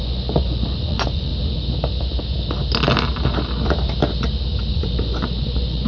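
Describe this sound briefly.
Small plastic toy figures and accessories, a toy bowl and plate among them, being handled and set down on a tabletop.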